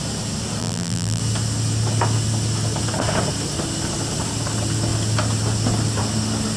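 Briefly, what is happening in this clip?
Steady hiss and low hum of machinery running, with scattered light crinkling clicks as insulated flexible duct and plastic are handled.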